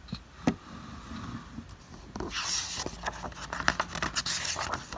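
A page of a hardcover picture book being turned by hand: paper rubbing and rustling, strongest over the second half, with a single sharp click about two-thirds of a second in.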